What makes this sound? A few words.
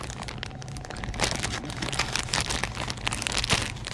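plastic packaging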